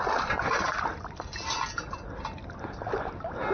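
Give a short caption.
Water sloshing and draining through a sieve scoop as it is shaken.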